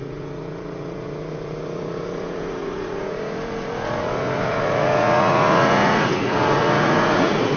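Yamaha MT-07's parallel-twin engine through an aftermarket Mivv Speed Edge exhaust, accelerating out of a roundabout. The engine note climbs steadily for about seven seconds, breaks off briefly at an upshift, then pulls on at a lower pitch.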